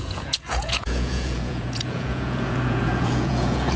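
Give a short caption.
Close-up chewing of raw beef and fresh vegetables, with rapid wet mouth smacks and clicks.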